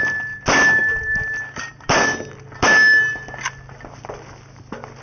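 Four Glock pistol shots in two quick pairs, each shot followed by the ringing clang of a hit steel target.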